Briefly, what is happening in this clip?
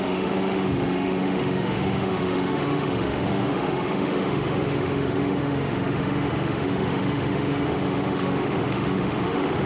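Gas walk-behind lawn mower engine running steadily at constant speed while cutting grass.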